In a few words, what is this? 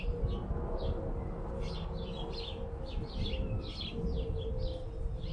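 bird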